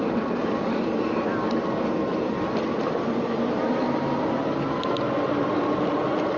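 Steady rushing wind and tyre noise while riding, with a faint thin whine that rises slowly in pitch partway through.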